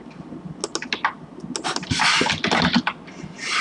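Typing on a computer keyboard: a scatter of quick key clicks starting about a second in, with two stretches of soft hiss between them.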